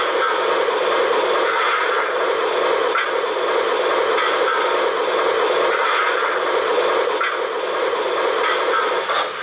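Steam-locomotive sound from the ESU LokSound 5 XL decoder in an LGB model of the Harz narrow-gauge Neubaulok, playing the Schwoboda project's own recordings through the model's loudspeaker: a steady rushing noise with faint irregular ticks, dropping in level near the end.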